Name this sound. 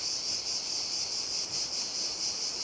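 cicada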